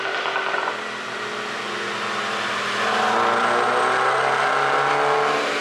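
Mercedes GLC SUV engine and exhaust, ECU-tuned for overrun pops and crackles. A little exhaust crackling in the first second, then the engine is revved, its pitch climbing steadily and getting louder from about three seconds in, falling back just before the end.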